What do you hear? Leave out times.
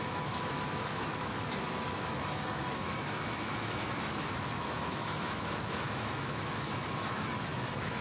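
A large three-phase electric motor with a V-belt drive switched on at the breaker: a couple of clicks.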